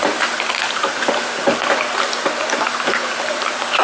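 Dachshund gnawing a hard bone-shaped dental chew: faint, irregular crunches and clicks of teeth on the chew.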